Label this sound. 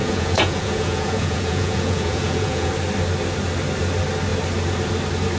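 machine hum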